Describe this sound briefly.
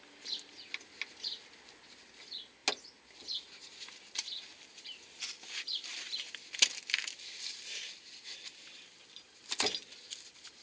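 Metal suspension parts clinking, knocking and rubbing as the new lower control arm's ball joint is worked into the steering knuckle of a Peugeot 206's front suspension.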